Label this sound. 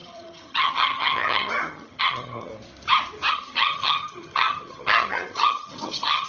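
puppy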